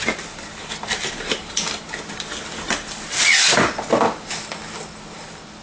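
A cardboard product box being opened and a padded nylon carrying case handled: scattered taps and clicks, with one loud brief scrape about three seconds in.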